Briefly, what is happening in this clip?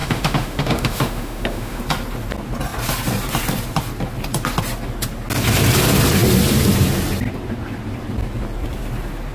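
Wooden spatula clicking and scraping against a stainless steel pan while stirring sauce and penne.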